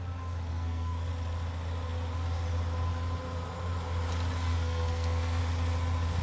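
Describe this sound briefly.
Caterpillar 320 hydraulic excavator's diesel engine running steadily under load, with a steady whine over it, as the loaded bucket is lifted and swung.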